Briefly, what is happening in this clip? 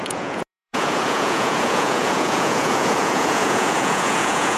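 Small waves breaking and washing in over the sand in the shallows.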